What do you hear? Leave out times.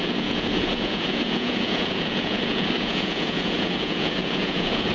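Metro train in an underground station, a loud steady rumble and hiss.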